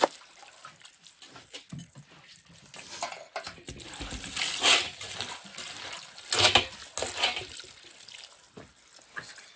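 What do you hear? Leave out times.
Knife chopping green onions on a wooden board.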